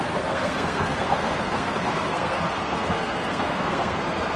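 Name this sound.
stream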